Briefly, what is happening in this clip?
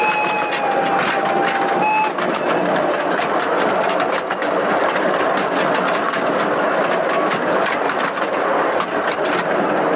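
Riding in a wooden carriage behind a 15-inch gauge steam locomotive: a steady clatter and rattle of wheels and coaches on the track.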